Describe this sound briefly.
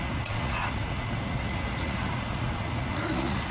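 A utensil clinking and scraping now and then against a metal roasting pan while vegetables and ravioli in sauce are stirred, over a steady low hum.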